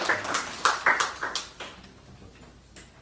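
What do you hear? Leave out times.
A small audience applauding.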